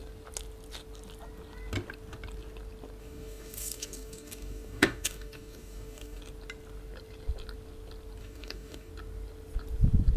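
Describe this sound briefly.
Close-miked eating: chewing and biting on lamb, okra stew and rice, with scattered sharp clicks from a spoon on the plate and a steady low hum underneath.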